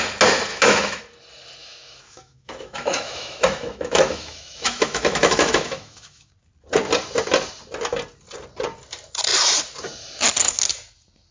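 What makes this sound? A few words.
hammer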